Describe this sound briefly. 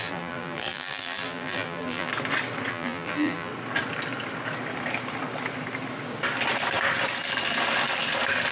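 Long metal spoons stirring and clinking against glass tumblers as powder is dissolved.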